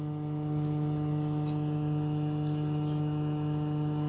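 A steady electrical hum: one low tone with several higher overtones, unchanging throughout.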